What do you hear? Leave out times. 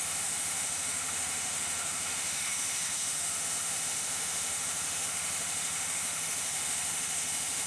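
Band sawmill running steadily, its band saw blade cutting lengthwise through a kenitu (star apple) log with a continuous mechanical drone.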